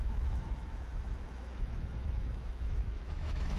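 Semi-truck diesel engines running as heavy-haul rigs with oversize loads roll slowly past, a steady low rumble that grows a little louder near the end.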